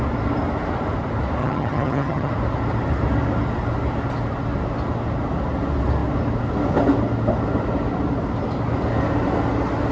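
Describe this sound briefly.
Tobu 8000 series electric train running along the line, heard from inside the front car: a steady rumble of wheels on rail and running gear.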